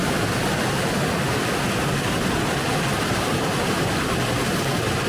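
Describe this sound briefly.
A small river rushing over rocks, a steady hiss of running water.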